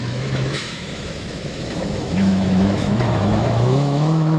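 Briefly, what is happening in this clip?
Rally cars passing one after another on a loose gravel forest stage, with cut breaks between passes. Each engine revs hard, its note climbing and dropping repeatedly through quick gear changes over the hiss of tyres and thrown gravel.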